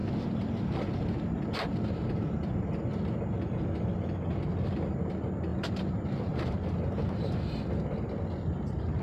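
Steady road and engine rumble of a car driving, heard from inside the cabin, with a single sharp knock about one and a half seconds in and a couple of fainter ticks later.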